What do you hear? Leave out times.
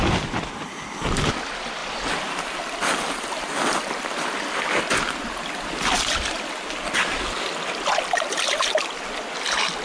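A stream running steadily.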